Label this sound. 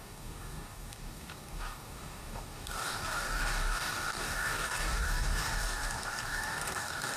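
boat motor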